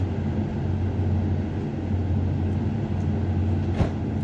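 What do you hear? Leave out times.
A Mugunghwa-ho passenger train standing at a station platform gives a steady low hum that swells and fades evenly.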